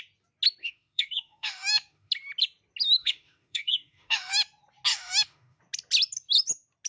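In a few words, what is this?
shrike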